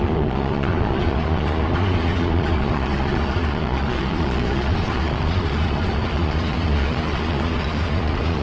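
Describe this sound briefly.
Big Thunder Mountain Railroad mine-train roller coaster cars running along the track through a cave: a steady, loud rumble of wheels on rail.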